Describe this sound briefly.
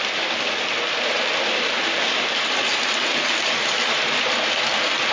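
Model railway trains running on the layout's track.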